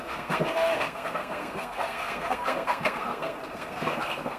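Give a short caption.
Alpine coaster sled rattling along its track on the slow uphill haul, a steady clatter with irregular clicks.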